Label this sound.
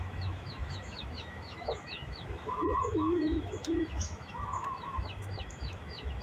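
pigeon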